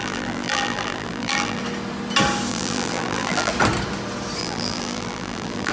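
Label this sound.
injection moulding machine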